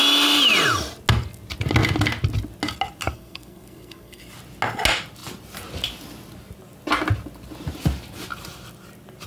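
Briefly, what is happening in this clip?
Small electric blade grinder grinding sesame seeds into tahini paste.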